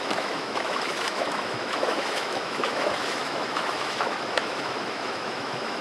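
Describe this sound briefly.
Shallow rocky stream running over stones, a steady rush of water with a few small splashes from wading.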